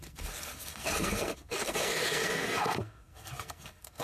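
A cardboard box of paper-wrapped penny rolls being turned over and lifted off the rolls. There is a thump about a second in, then about a second of cardboard sliding and scraping, ending in a knock, and a few light clicks near the end.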